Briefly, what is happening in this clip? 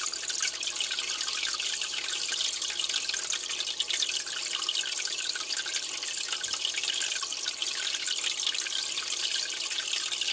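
Aquarium water trickling and dripping steadily, the running of the tank's water circulation, without a break.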